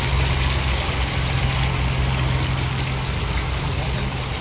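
A steady low hum of a running motor under an even hiss, with no sharp sounds.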